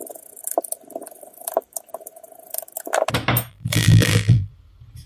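A precision Torx screwdriver turning small screws out of the plastic base of an Echo Dot, with faint clicks at first. About three seconds in comes a louder burst of knocks and rattles as the screws and driver are handled and set down.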